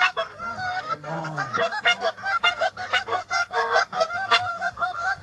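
Several hand-blown Canada goose calls honking and clucking in quick, overlapping succession, imitating a gaggle of geese, with one call close by. A lower falling note sounds about a second in.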